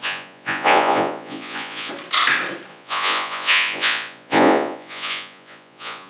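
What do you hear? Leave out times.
Hard plastic parts of a DX SpinoThunder robot toy being unclipped and pulled apart by hand: an irregular run of clicks, knocks and rattles.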